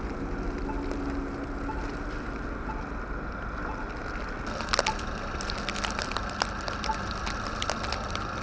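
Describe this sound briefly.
Two-stage snowblower running as it clears deep snow, with many sharp clicks over its steady engine noise.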